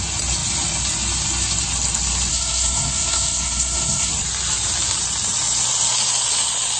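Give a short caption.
Steady sizzling of food frying in a pan.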